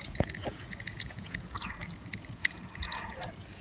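Pop Rocks popping candy crackling in a mouth: a dense, irregular patter of tiny sharp snaps and clicks, a really strong popping.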